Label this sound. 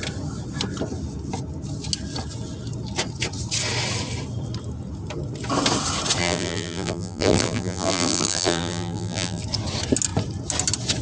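ratchet wrench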